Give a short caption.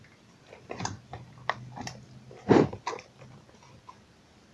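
A large batch of thick slime being kneaded and pressed by hand in a plastic box: irregular sticky pops, clicks and squelches.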